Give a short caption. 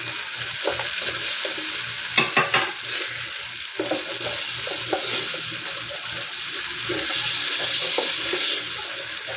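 Onions, tomatoes and bell peppers with curry powder sizzling steadily in hot oil in a pan, with a wooden spoon stirring and scraping through them in irregular strokes.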